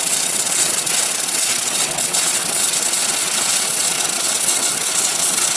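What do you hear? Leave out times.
MIG welder arc crackling and sizzling steadily as a continuous bead is run on steel.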